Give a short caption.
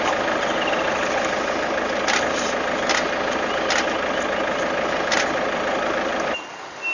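Vehicle engine idling steadily.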